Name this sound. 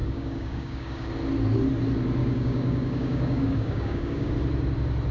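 boat engine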